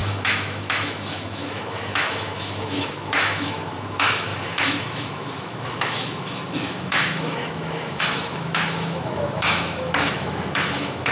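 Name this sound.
pen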